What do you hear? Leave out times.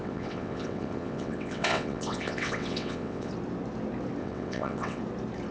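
Melted candle wax being scooped from a pot and poured into an aluminum pouring pitcher with a metal utensil: liquid splashing and dripping, broken by scattered sharp taps of metal on metal.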